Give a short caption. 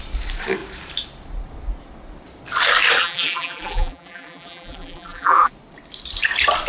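Kitchen food-prep sounds: a knife cutting young ginger and purple perilla leaves on a cutting board in short separate strokes, with handling in between.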